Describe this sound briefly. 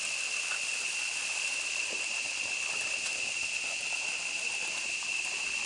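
Steady, high-pitched chorus of insects: one unbroken tone with a fainter hiss above it.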